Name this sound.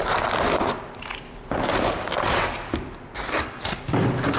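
packaging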